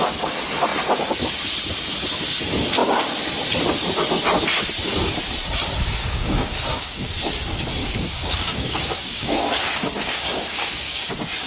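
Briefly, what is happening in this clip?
Compressed-air blow gun hissing in long blasts, blowing dry grass and debris off the steel deck of a bush hog rotary cutter.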